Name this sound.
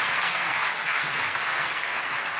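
applause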